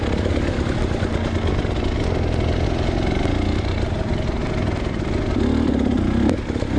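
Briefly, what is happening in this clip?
Enduro dirt bike engine running as it is ridden slowly over a muddy, rutted forest trail, the throttle opening and closing.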